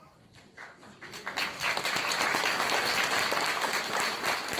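Audience applauding, starting about half a second in and swelling to a loud, steady ovation.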